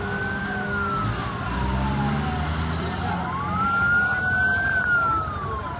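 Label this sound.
siren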